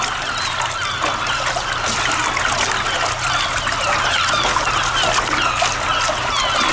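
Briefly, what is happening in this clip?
A large flock of birds calling continuously, many short overlapping honks and chirps, with a low steady hum beneath.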